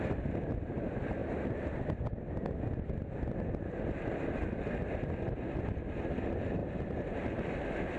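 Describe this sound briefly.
Steady rush of riding wind on the microphone over the running of an Aprilia SXR 160 scooter's single-cylinder engine, cruising along a rough, dusty road.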